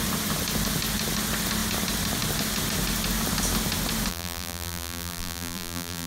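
A low, steady hum with faint, evenly spaced ticks over it.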